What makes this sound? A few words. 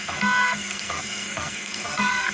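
3D printer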